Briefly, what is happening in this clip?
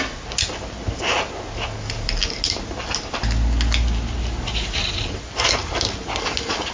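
LEGO Technic pieces clicking, snapping and tapping as they are fitted together by hand: an irregular run of small, sharp plastic clicks.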